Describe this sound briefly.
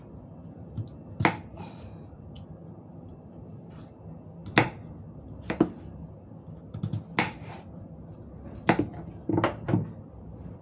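Kitchen knife cutting through raw pumpkin and knocking down onto a wooden cutting board: irregular sharp knocks, some in quick pairs, with short gaps between.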